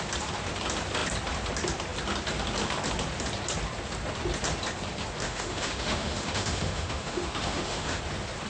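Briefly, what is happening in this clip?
Summer rain falling steadily on garden foliage, a dense patter of individual drops over an even hiss.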